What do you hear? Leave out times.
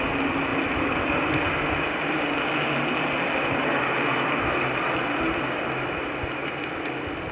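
Steady wind and rolling noise from a bicycle moving along a paved road, with wind buffeting the microphone.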